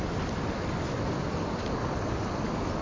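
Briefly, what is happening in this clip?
Steady rush of surf: waves breaking and foam washing over the sand in the shallows.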